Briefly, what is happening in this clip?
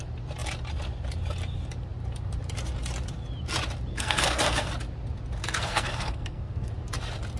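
Kitchen knife blade scraping and tapping across seasoned fish and the paper beneath it, in short, irregular strokes.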